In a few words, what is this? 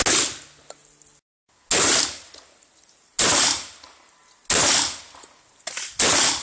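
shotgun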